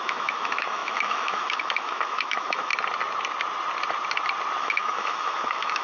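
Raindrops tapping on the camera: scattered, irregular sharp ticks, several a second, over a faint steady hiss.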